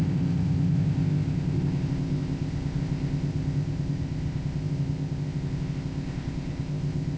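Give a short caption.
A ferry's engines running with a steady low drone, heard from inside the passenger cabin as the vessel pulls away from the pier.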